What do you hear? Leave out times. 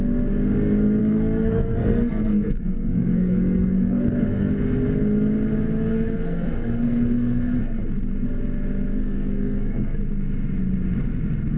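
Car engine heard from inside the cabin under hard acceleration on track.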